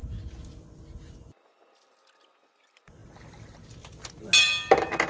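Water sloshing and splashing beside a boat as a large catfish is hauled over the side, with a short, loud, high-pitched whoop about five seconds in. The sound drops out completely for about a second and a half early on.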